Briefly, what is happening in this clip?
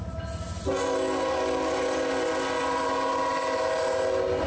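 Freight locomotive air horn sounding two long blasts as the train nears the grade crossing, a chord of several steady tones.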